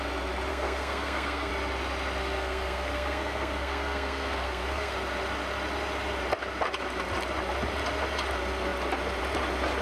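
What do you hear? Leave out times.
Diesel engine of an HSM 208F forestry forwarder running steadily while its hydraulic loading crane works, with occasional sharp knocks of logs being grappled.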